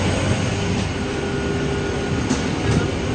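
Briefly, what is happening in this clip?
Steady low rumble and hum of walking down a jet bridge into an airliner's door, with a few light clicks and footfalls scattered through it.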